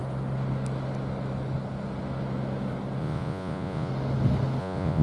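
Steady low engine hum, as from a distant boat motor, over wind and sea noise on the microphone. A louder rush of wind noise comes near the end.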